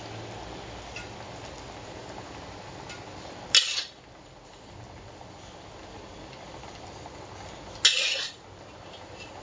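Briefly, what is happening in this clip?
Metal spatula scraping and scooping fried rice vermicelli out of a wok onto a plate.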